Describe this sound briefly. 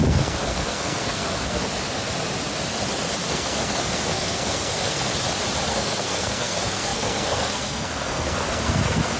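Waterfall rushing steadily, water falling down a rock face and splashing onto the rocks below.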